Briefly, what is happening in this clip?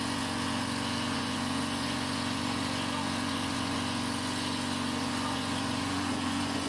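Engine running steadily at a constant pitch, powering the hydraulics of an IMT crane while it is worked from its control levers.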